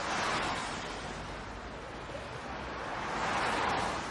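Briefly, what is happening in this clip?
Street traffic: about four cars passing one after another, each a swell of tyre and engine noise that rises and fades, over a steady low rumble.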